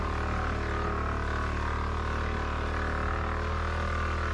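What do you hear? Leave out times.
Motorcycle engine running at steady revs while the bike rides along a sandy dirt track, a low, even engine note that barely changes pitch.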